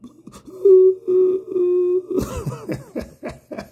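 A man's voice holds one long steady note for about a second and a half, then breaks into laughter, a quick run of short choppy laughs that lasts to the end.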